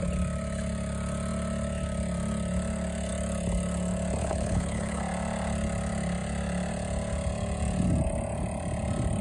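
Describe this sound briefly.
Small Honda four-stroke outboard motor running steadily on an inflatable dinghy.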